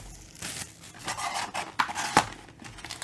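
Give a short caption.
Foil trading-card packs and a cardboard Panini Mosaic card box being handled and opened: irregular crinkling and tearing of pack wrappers, with sharp clicks and knocks from the cardboard.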